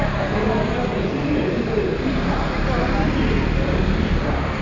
Yǒngfú St, Sanzhong District, New Taipei City - Traditional temple festivals
Sanzhong District, New Taipei City, Taiwan, 4 November 2012